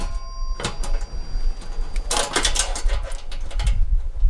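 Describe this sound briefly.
Chain-type exhaust pipe cutter clamped on a steel exhaust pipe and rocked back and forth by hand, giving bursts of rapid metallic clicking and scraping as its cutting wheels work through the pipe.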